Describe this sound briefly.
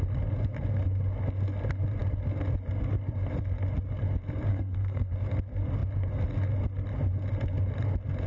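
Steady, loud low rumble picked up by a seat-post-mounted GoPro on a moving bicycle: wind on the camera and vibration from the bike rolling along a concrete path.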